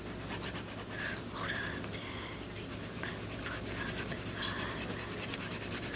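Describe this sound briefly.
Coloring strokes scratching rapidly back and forth on sketchbook paper.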